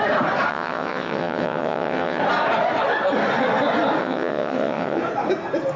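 A large audience laughing together after a comedian's punchline.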